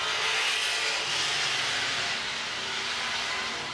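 Race car engines running hard as a pair of oval-track stock cars race past down the home stretch, a steady loud engine noise that swells in the first second and eases a little near the end.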